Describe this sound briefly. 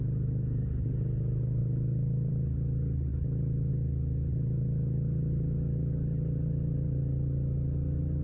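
Yamaha MT-07 (FZ-07) 689 cc parallel-twin engine running as the bike is ridden.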